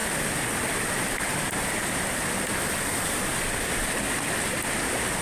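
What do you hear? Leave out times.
Steady rushing hiss of river water running fast over a shallow gravel riffle.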